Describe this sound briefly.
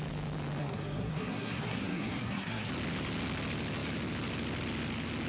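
Propeller aircraft's engine droning steadily in flight.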